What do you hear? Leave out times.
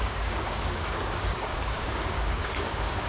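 Steady rushing of a flowing river, with a constant low rumble beneath it.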